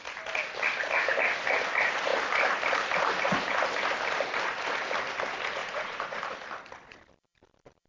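Audience applauding, tapering off and dying away about six and a half seconds in.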